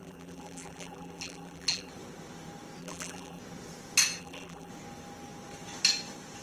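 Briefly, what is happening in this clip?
A stainless jigger and a glass bottle clinking against a stainless cocktail shaker tin while vodka is measured and poured.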